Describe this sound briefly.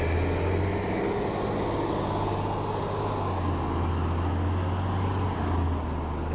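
Transit bus's diesel engine idling close by, a steady low rumble.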